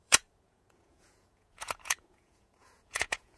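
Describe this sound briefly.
Glock 19 pistol being reassembled by hand, its slide going back onto the frame: a series of about eight sharp metallic clicks and clacks, several in quick pairs.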